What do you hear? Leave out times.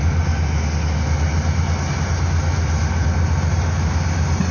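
CSX diesel freight locomotives, a steady low engine rumble that grows gradually louder as they approach and roll past. A few sharp clicks are heard along the way.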